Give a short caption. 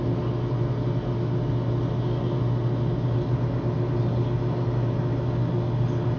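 Steady low hum with a hiss over it, from the running pumps of a reef aquarium.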